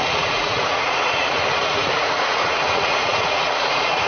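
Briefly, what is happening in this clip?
DD51 diesel-hydraulic locomotive and its train of passenger coaches passing straight through a station. The sound grows louder as the locomotive approaches.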